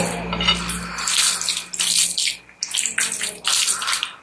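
A bare hand squeezing and mixing rice with dal and mashed potato on a plate: wet squelching and squishing in short, irregular bursts.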